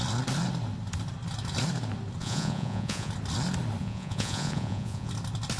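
Car engine being revved in repeated blips, about one a second, its pitch rising and falling each time over a steady idle.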